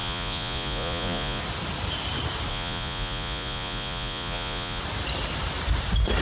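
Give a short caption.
Badminton play in a large sports hall.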